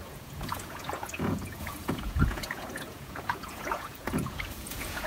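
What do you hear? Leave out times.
Small ripples lapping and trickling faintly against a canoe's hull as it drifts on open water.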